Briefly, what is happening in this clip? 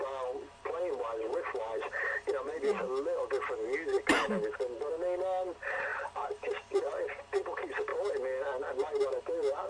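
A man talking without a break, his voice thin and narrow as if heard over a phone line.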